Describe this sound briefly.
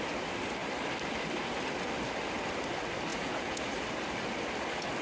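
Steady rush of a shallow river running over rocks.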